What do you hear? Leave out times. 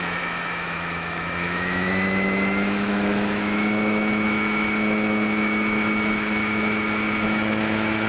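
Electric brushless motor and propeller of a HobbyKing Walrus RC glider droning in flight, as picked up by a wing-mounted keychain camera.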